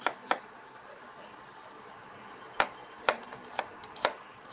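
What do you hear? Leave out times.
Kitchen knife chopping a red onion on a glass cutting board.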